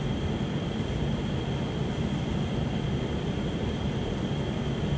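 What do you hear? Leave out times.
Steady car cabin noise while driving: low engine and tyre rumble heard from inside the car, with a faint steady high-pitched whine.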